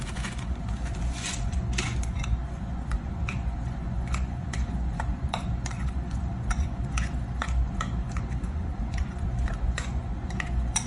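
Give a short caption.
Metal spoon clicking and scraping against a ceramic bowl, at an irregular pace, while ground beef is mixed with raw eggs and seasoning. A steady low hum runs underneath.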